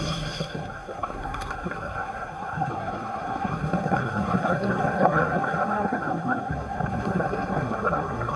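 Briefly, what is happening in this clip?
Open-circuit scuba breathing underwater.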